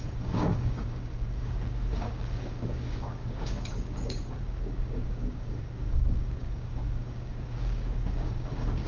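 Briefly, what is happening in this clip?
Fingernails scratching the fabric of a dog bed.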